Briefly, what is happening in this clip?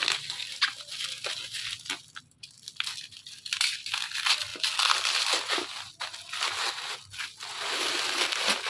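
Bubble wrap and plastic packaging rustling and crinkling in irregular bursts with sharp crackles, as the wrap is cut open with a utility knife and peeled off a plastic measuring jug.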